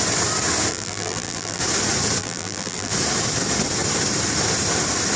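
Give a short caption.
Steady drone of a boat's engine under way, with a constant low hum beneath a loud, even rush of wind and water.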